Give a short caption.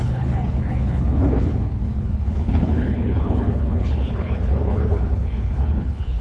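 Steady low engine drone from race cars running, with indistinct voices over it.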